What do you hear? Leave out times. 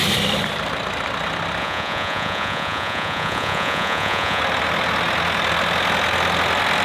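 John Deere light super stock pulling tractor's turbocharged diesel engine running at full throttle under load.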